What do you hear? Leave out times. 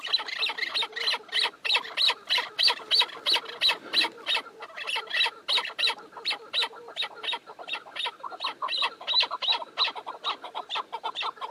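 Chukar partridges calling.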